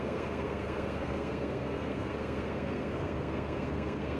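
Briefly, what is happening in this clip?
A diesel train running past the platform, a steady mechanical rumble with an engine note that rises slowly in pitch as it gathers speed.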